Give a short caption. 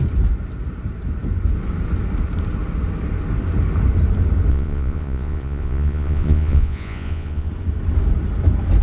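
Road noise heard from inside a moving car: a steady low rumble of tyres and engine, with oncoming cars whooshing past a few times.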